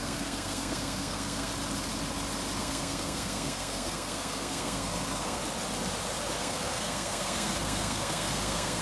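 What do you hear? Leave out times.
John Deere 9600 combine harvesting corn and unloading on the go into a grain cart pulled by a John Deere 4640 tractor.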